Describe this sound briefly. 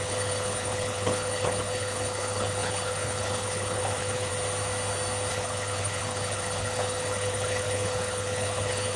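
Numatic Hetty cylinder vacuum cleaner running steadily.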